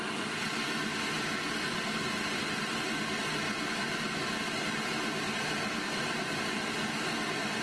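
Oris GR-658 midrange car speaker playing a loud, steady test noise, an even hiss across the whole range, switched on about a third of half a second in.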